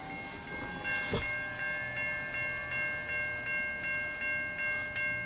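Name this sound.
crossing bell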